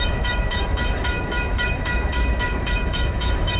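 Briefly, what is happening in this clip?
A RACO mechanical crossing bell rings with rapid, even strokes while the freight cars of a Union Pacific train rumble and clatter past on the rails.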